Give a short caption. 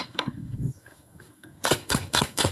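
Pneumatic nail gun firing nails into pine boards: sharp shots in five quick runs of three to five, with pauses and softer knocks of the wood being handled between.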